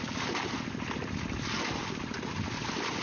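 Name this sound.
engine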